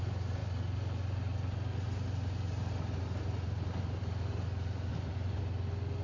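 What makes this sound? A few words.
skid steer engine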